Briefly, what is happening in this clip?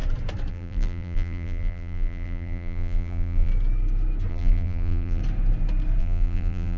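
John Deere 8R tractor running steadily under load, heard from inside the cab.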